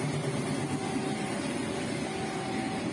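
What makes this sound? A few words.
level crossing alarm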